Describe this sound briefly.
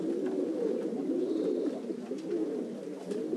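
Domestic pigeons cooing continuously, many low coos overlapping into a steady murmur, with a few faint short clicks now and then.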